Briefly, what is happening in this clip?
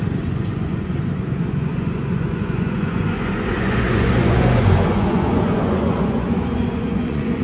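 Outdoor ambience.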